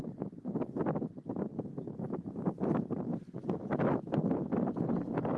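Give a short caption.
Wind buffeting the camera's microphone: a continuous rumbling rush that surges and drops in quick, irregular gusts.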